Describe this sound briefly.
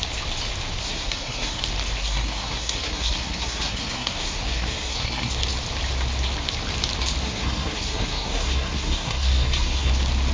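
Steady rain falling.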